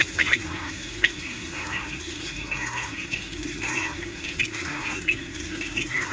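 Common quail calling: many short, sharp notes in quick succession at first, then softer paired chirps and repeated harsher calls overlapping, over a steady low hum.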